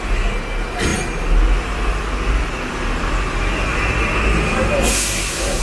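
Hong Kong double-decker tram running, a steady low rumble with a sharp knock about half a second in. A loud hiss starts about four and a half seconds in and stops near the end.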